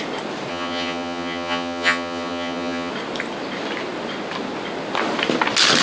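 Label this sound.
wrapper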